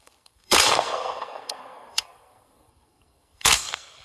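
Two single shots from a 9mm Kalashnikov-pattern carbine. The first, about a second in, is unsuppressed and has a long echoing tail. The second, near the end, is fired through a Silencer Central Banish 46 suppressor and fades faster. A single sharp click falls between them.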